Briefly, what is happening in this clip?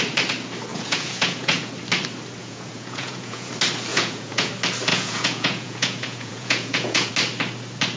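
Chalk tapping and scratching on a blackboard as words are written.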